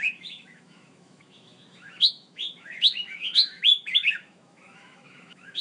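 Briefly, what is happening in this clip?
Female red-whiskered bulbul calling in rapid clusters of short, bright chirps and chattering phrases, with a couple of brief lulls. These are the female calls that bird keepers play to excite male bulbuls into singing.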